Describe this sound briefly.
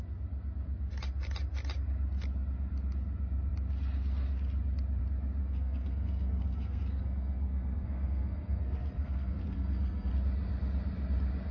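Diesel locomotive approaching and passing underneath.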